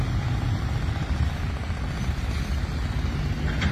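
Steady low rumble and hiss of a car in motion, heard from inside the cabin.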